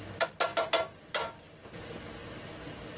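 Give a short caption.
Scattered light clicks and knocks of kitchen prep work.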